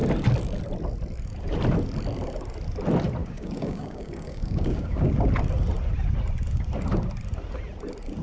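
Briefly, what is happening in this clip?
Wind buffeting the microphone and small waves slapping against the hull of a small boat, with irregular knocks and rustles of handling throughout.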